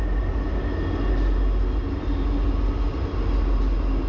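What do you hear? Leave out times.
Double-stack container freight train passing: a steady low rumble, with faint high squealing tones coming and going over it.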